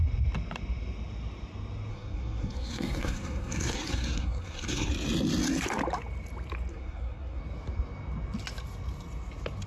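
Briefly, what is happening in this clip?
Small toy monster truck being handled and rolled across paper and a plastic tabletop: scattered clicks and scrapes of the wheels.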